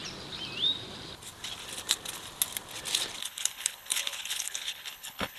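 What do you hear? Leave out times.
A rooster's crow trailing off and two short rising bird chirps.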